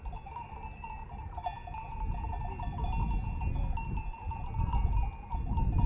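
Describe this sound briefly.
Many livestock bells clanking together continuously, as from a flock of belled goats or sheep.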